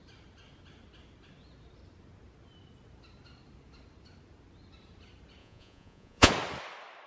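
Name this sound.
rifle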